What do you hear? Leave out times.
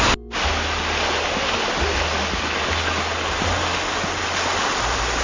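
Fountain jets of the Grand Cascade splashing, a steady rushing of falling water.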